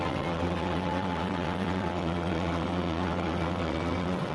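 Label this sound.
wheel loader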